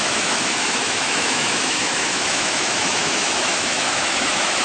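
Steady, even rush of water from a waterfall, with no breaks or changes.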